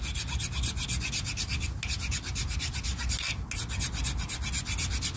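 A hand file rasping back and forth over the brake-pad lining of a Whirlpool washing machine's spin clutch, in quick even strokes with a couple of brief pauses. The pad is being filed flat to even out cuts worn into it, a temporary fix for a loose clutch that leaves the tub unable to spin.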